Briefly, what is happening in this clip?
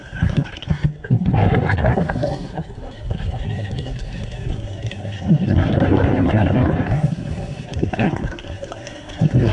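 Scuba regulator exhaust bubbles from a diver breathing underwater.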